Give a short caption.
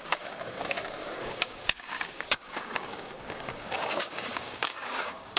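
Skateboard wheels rolling on concrete, with repeated sharp clacks of the board popping and landing. The trucks scrape along a concrete ledge in a grind.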